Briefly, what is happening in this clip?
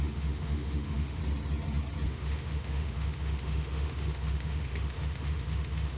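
Morris Minor 1000's BMC A-series four-cylinder engine idling steadily, heard close up at the open radiator filler neck while the freshly added coolant circulates.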